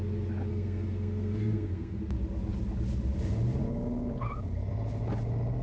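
1968 Shelby GT500's big-block V8 running steadily, then its note rising near the end as the car drives off.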